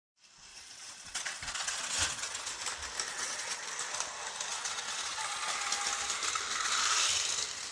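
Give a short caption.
Battery-powered Tomy toy trains and motorized playset pieces running on plastic track.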